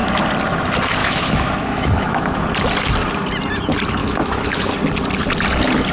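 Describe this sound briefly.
A hooked fish thrashing and splashing at the surface as it is reeled in to the side of a boat, in irregular splashes that grow busier.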